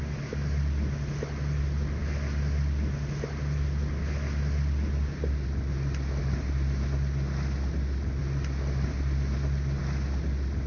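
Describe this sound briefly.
A small inflatable boat under way: a steady low engine drone, with wind buffeting the microphone and water rushing along the hull.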